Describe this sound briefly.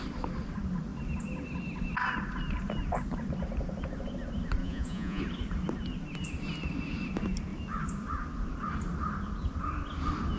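Wild turkeys calling.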